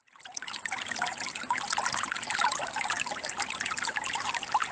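Shallow water trickling and babbling over pebbles: a dense, bubbly patter that fades in during the first second, then runs steadily.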